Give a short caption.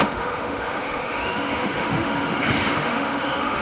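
Brother HL-2170W monochrome laser printer waking up for a print job. After a few light clicks.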